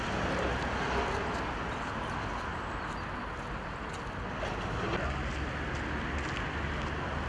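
Steady outdoor noise with a low rumble underneath, with no distinct events.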